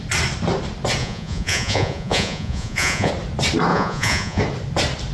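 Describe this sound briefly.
Slow, uneven footsteps of a stroke survivor walking with a metal forearm crutch on a laminate floor.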